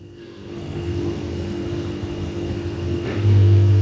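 A steady low hum with a faint constant tone, rising gently in level, with a deeper, louder drone added near the end.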